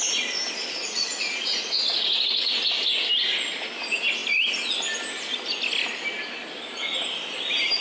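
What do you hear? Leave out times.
Many wild birds chirping and calling over one another in a busy chorus of short, high chirps and trills.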